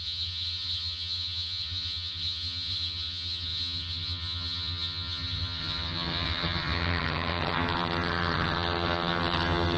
樂德公路, Yuli Township - Birdsong
Birdsong, Traffic Sound, Next to the Agricultural land